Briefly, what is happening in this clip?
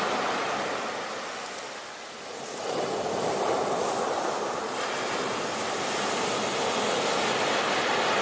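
Ocean surf breaking on the shore: a steady rush of water and foam that swells and fades as each wave comes in.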